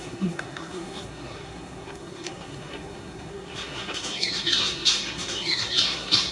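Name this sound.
pet bird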